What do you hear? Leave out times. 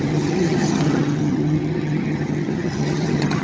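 Formula 4 race car engines on track, revving high and climbing in pitch through the gears again and again.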